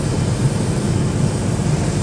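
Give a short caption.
Airbrush spraying paint: a steady hiss of compressed air over a low hum.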